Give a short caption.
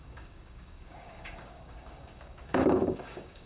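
Workshop handling sounds.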